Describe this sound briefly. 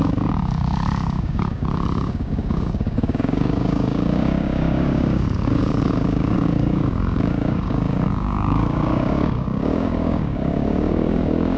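Dirt bike engine being ridden hard on a motocross track, revs rising and falling again and again as the throttle is worked, with one short drop in level late on.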